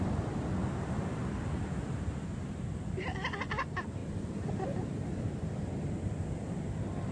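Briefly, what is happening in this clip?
Surf breaking on the shore, a steady rush of waves.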